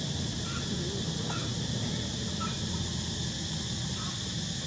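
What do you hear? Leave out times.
Steady high-pitched insect drone.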